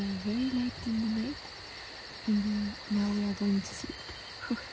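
A voice humming a short tune softly in low held notes, some sliding upward, with crickets chirping steadily behind it.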